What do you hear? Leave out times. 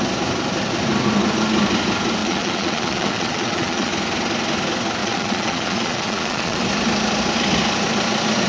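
Farm tractor's diesel engine running steadily as the tractor drives its front-loader bucket through manure.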